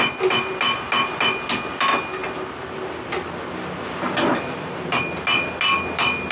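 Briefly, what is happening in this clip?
Blacksmith's hammer striking a hot railroad-spike hatchet head on an anvil, the last shaping heat.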